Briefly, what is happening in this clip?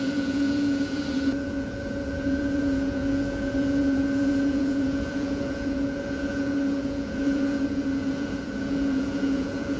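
Jet airliner's turbofan engines running at idle as it taxis: a steady hum with a few steady higher tones held throughout.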